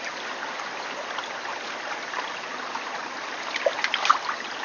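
Shallow stream running over a gravel bed, a steady rushing trickle. About four seconds in, a brief cluster of louder watery blips and clicks rises above it.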